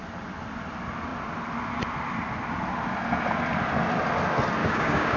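A vehicle driving past, its road and engine noise growing steadily louder and peaking near the end. A single faint click about one and a half seconds in.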